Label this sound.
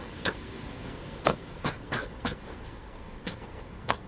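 gasping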